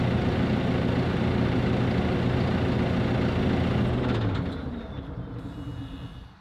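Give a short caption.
JCB telehandler's diesel engine running steadily while its boom lifts a tractor front linkage on chains.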